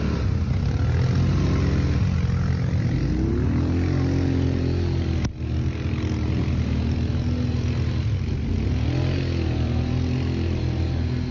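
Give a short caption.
ATV engine running loud, its revs rising and falling again and again as the throttle is worked.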